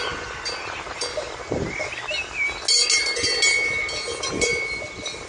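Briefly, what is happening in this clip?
Cowbell on a grazing cow's leather collar clanking and ringing irregularly as the cow moves its head.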